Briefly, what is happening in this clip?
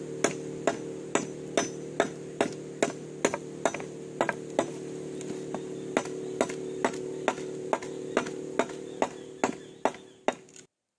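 Machete blade chopping a notch into a wooden log.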